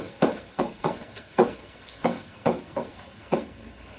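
Handwriting: about ten short, sharp strokes and taps at irregular intervals, as someone writes.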